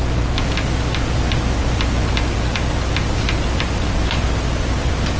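Computer keyboard keys clicking one at a time at an uneven, unhurried pace as a short command is typed and then deleted. A steady low hum runs underneath.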